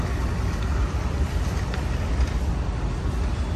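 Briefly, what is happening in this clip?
Steady low rumble of a large warehouse store's background noise, with no speech.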